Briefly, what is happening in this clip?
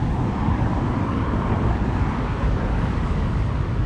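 Road traffic on a seafront avenue: a steady rumble of cars driving past.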